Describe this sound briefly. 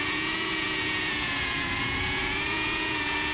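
A GePRC CineLog 35 cinewhoop FPV drone's motors and ducted propellers whining steadily, heard from the camera on board, over the rushing noise of the prop wash. The pitch wavers slightly with the throttle.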